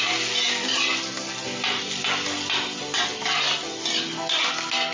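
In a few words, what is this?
stir-frying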